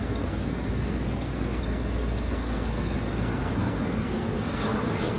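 Aquarium equipment running: a steady low hum with a constant hissing wash over it.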